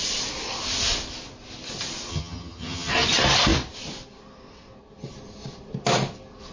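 Rustling handling noise, twice, the second time louder, then one sharp click a little after five and a half seconds in.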